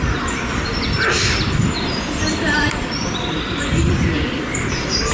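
Outdoor ambience of small birds chirping and twittering over a steady low rumble, with a brief falling whoosh about a second in and a sharp click near three seconds.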